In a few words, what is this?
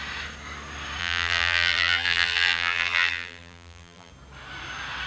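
macaw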